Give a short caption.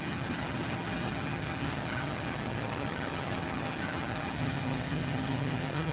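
Vehicle engine idling with a steady low hum.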